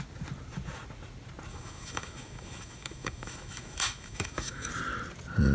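Plastic retaining clips of a Lenovo IdeaPad Flex 5 Chromebook's bottom cover popping loose as the case is pried open: a few faint clicks and one sharp snap about three and a half seconds in. Near the end, a man's low, drawn-out vocal sound begins.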